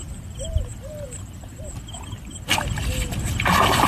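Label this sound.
fish splashing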